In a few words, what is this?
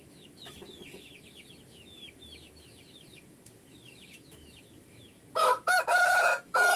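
rooster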